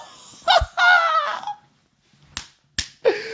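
A man shouting and laughing in excitement, with a dull thump about half a second in. After a pause come two sharp taps.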